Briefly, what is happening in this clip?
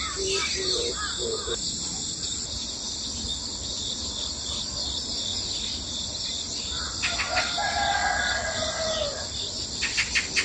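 A steady chorus of crickets trilling, with birds calling over it.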